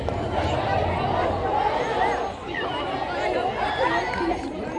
Teenagers being teenagers. Sometimes playing the tuning fork sculptures, which are a sound installation in the big square.
29 September 2022, 19:07